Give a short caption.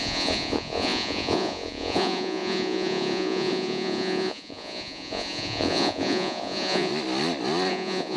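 Motocross dirt bike engine revving hard on an off-road track, its pitch rising and falling with the throttle.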